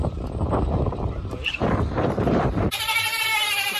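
Wind rushing over the microphone with road noise from an e-bike ridden fast. About three seconds in it cuts to a drawn-out, wavering, bleat-like voice that falls in pitch near the end.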